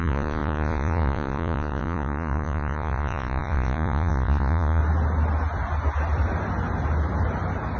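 Steady road traffic noise with a deep, uneven rumble.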